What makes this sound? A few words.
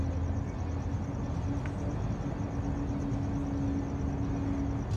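ambient noise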